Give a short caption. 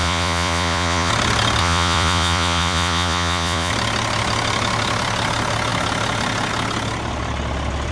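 2002 Caterpillar C12 11.9-litre inline-six diesel engine idling steadily.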